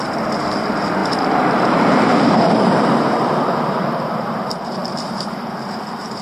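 A vehicle passing on the road: its tyre and engine noise swells to a peak about two and a half seconds in, then fades away.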